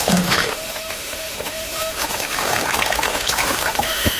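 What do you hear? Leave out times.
Water poured from a tiny metal bucket into cement powder in a toy concrete mixer's drum.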